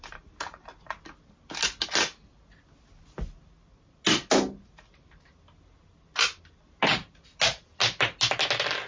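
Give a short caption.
Plastic clicks, snaps and clacks of a toy foam-dart blaster's mechanism being handled and worked, coming irregularly, with a few short stretches of quick rattling.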